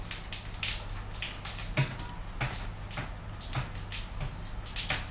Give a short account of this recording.
Nice clear raining drops recording on the balcony. In the middle of recording, there are interesting narrow drops falling into the big plastic pot for watering the flowers.